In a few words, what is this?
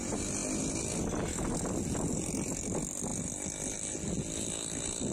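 wind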